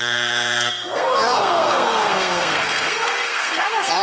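Family Feud strike buzzer sounding once, a harsh low buzz just under a second long, marking a wrong answer. Then the studio audience groans, many voices sliding down together.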